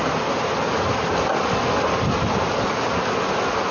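Honey bees flying around the hive entrances, a steady faint buzz, with one light knock about one and a half seconds in.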